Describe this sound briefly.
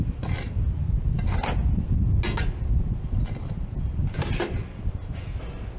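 Broom sweeping loose sawdust across a concrete floor: about eight short, separate scraping strokes, with a steady low rumble underneath.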